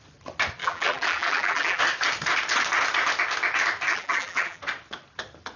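People clapping, starting about half a second in and dying away near the end.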